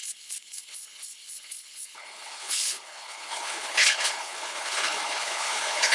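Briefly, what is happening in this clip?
Gas-shielded MIG welding arc crackling and hissing steadily, broken by sharp clicks and knocks of steel parts being handled, with two short pauses.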